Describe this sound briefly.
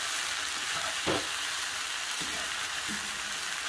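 A vegetable filling sizzling as it fries in a stone-coated frying pan while it is stirred with a spatula.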